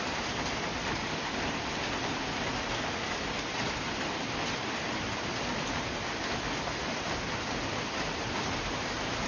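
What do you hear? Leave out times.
Steady rain falling on a dense tree canopy, an even hiss with a few sharp drop ticks close by.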